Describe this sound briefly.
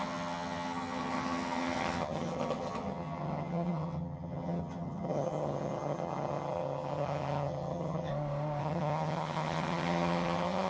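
Turbocharged Subaru STI race car's engine at full throttle, heard from inside the stripped, caged cabin.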